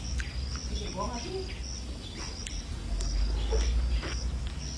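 Insects chirping in repeated short trills, with a person's chewing and eating sounds over them and a few sharp clicks.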